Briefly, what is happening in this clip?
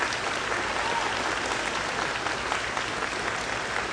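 Audience applauding: many hands clapping together at a steady level throughout.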